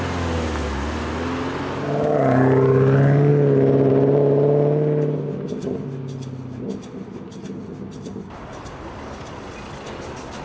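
A car engine pulling away: it revs up about two seconds in, holds a steady note for a few seconds, then fades as the car drives off.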